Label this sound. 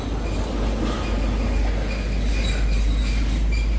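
rumble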